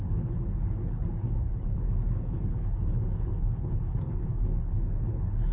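Cabin noise of a moving Hyundai car: a steady low rumble of engine and road noise while driving.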